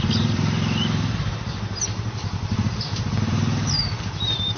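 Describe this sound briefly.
Short, high chirps and calls of a juvenile oriental magpie-robin (kacer), scattered throughout, over a low engine drone that swells and fades several times.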